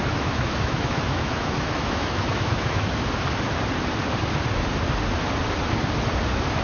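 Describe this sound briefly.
Fountain water jets splashing and falling: a steady, dense rush of spray.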